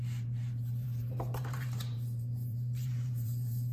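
A steady low hum, with faint rustling and light taps of a sheet of marker sketch paper being handled and laid flat on a wooden desk, most plainly about a second in.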